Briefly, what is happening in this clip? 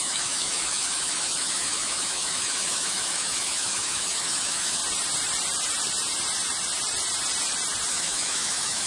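Steady rushing of a waterfall, with falling water and spray.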